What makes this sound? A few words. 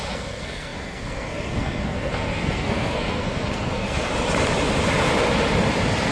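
ocean waves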